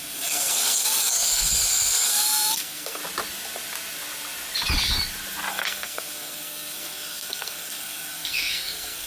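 Cordless drill boring through a pine board, running for about two and a half seconds with its pitch wavering, then stopping abruptly. A couple of short knocks follow.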